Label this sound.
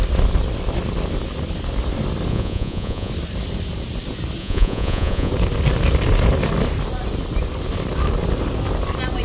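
breathing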